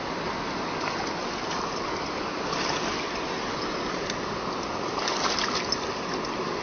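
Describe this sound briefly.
Steady rush of water pouring through a dam spillway.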